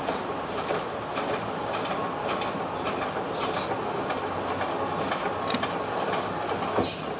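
NVR 40-ton steam crane working a lift, its machinery running with a steady clatter and a brief high squeal about six and a half seconds in.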